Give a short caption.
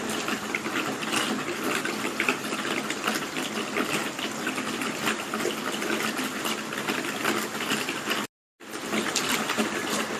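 Steady rain falling: a dense even hiss of many drops.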